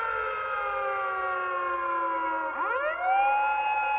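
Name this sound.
siren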